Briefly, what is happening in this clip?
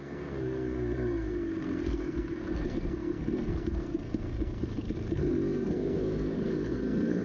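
KTM dirt bike engine running under way, its revs rising and falling again and again as the throttle is opened and closed.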